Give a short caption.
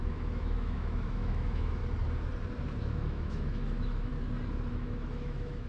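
Street traffic.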